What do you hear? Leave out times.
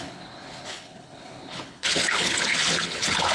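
Tap water running and splashing onto cabbage leaves in a stainless steel sink while they are washed.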